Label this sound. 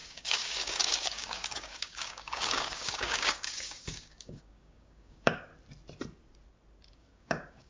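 plastic wrap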